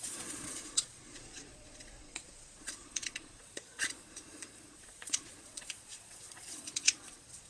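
Scattered, irregular small clicks and ticks of the small metal and plastic parts of a chainsaw oil pump being handled, as a new plunger and ribbed washer are pressed into place.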